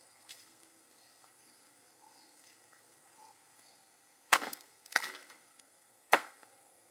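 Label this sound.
grater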